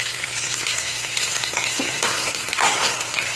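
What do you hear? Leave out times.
Sliced red chilli, garlic and ginger sizzling in hot oil in a wok, stirred with a metal spatula that scrapes and clinks against the pan now and then.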